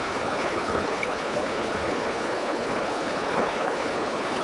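Shallow river running over stones: a steady rush of flowing water.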